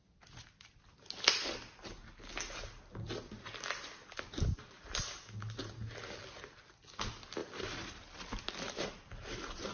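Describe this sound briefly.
Hands kneading and squeezing slime with floam beads mixed in, making dense, irregular crunching and crackling pops.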